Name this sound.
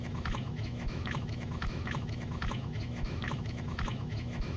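chewing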